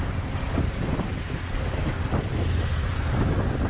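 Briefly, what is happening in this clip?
Wind rushing over the microphone and road noise from a moving motorcycle, with the engine running low underneath.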